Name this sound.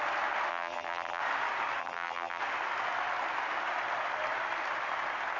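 crowd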